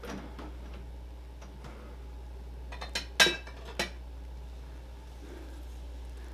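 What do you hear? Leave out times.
Plastic cups and utensils being handled and set down on a tabletop: scattered light knocks and clinks in small bunches, with a short pause between them.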